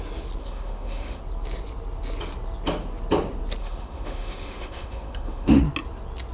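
A person slurping noodles from a bowl of soup and chewing them, with soft sucking swishes and several sharp clicks in the second half, the loudest about five and a half seconds in.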